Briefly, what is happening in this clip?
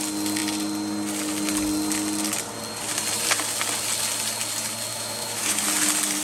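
Upright vacuum cleaner running and sucking up spread-on dirt.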